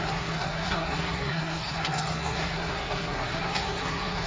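Tractor motor running steadily with an even hum while it pulls a tine cultivator through soil.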